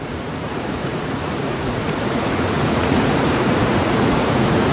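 Wind blowing in a snowstorm: a steady hiss that slowly grows louder.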